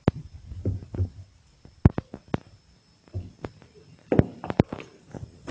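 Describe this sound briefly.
Irregular sharp clicks and taps of steel pliers against metal soda bottle caps as the caps are gripped and bent.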